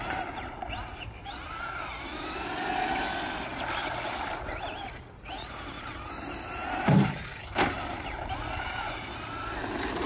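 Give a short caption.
Traxxas Slash RC truck making repeated runs on asphalt: the whine of its motor and the hiss of its tyres swell and fade as it passes.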